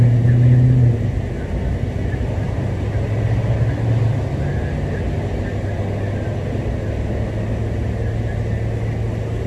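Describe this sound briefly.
Steady noise of heavy rain and wind, with cars driving by on a wet road.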